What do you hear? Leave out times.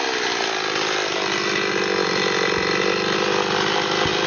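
Gas chainsaw running at full throttle as it cuts down into a white pine log.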